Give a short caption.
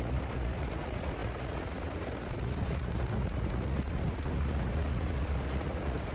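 Aerial fireworks shells bursting in a dense, unbroken barrage. The booms overlap into a continuous rumble, with many sharp cracks throughout.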